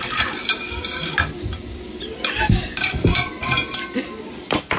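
Cutlery and hands knocking and scraping on a plate of food: an irregular run of clicks, scrapes and a few sharp clinks as food is picked up and the utensils are shifted.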